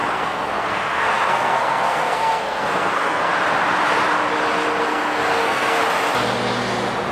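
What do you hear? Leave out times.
Lorries and cars passing one after another on a dual carriageway.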